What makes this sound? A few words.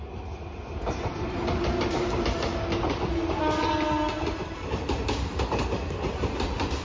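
train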